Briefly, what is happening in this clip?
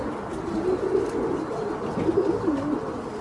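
Flock of Iranian domestic pigeons cooing continuously, many low coos overlapping, with faint high chirps now and then.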